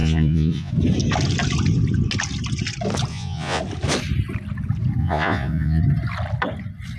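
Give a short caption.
Seawater splashing and dripping off a wet fishing net as it is hauled hand over hand into a small boat, with scattered short knocks.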